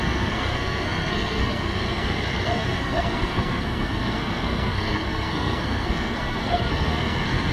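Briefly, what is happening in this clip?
Diesel engines of heavy construction machinery (a telehandler and mobile cranes) running steadily, with wind buffeting the microphone.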